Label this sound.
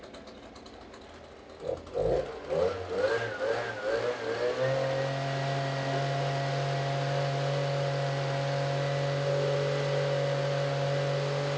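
leaf blower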